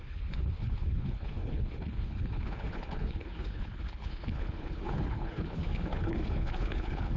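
Mountain bike riding over a grassy track: a steady rumble of wind on the microphone and tyres on the ground, with small scattered clicks and rattles from the bike over bumps.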